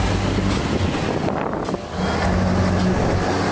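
Car running at highway speed, heard from inside the cabin: a steady low engine drone with road and wind noise.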